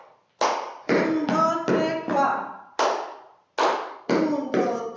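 Hand claps and boot stamps on a tiled floor in a zapateado dance step: about eleven sharp strikes in an uneven rhythm, each ringing briefly in the room.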